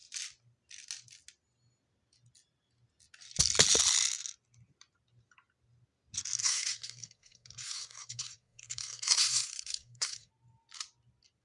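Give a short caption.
A clear plastic bag of airsoft BBs being handled: crinkling plastic and rattling BBs in irregular bursts.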